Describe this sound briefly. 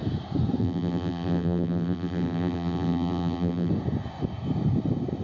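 Twin-engine widebody jet airliner landing.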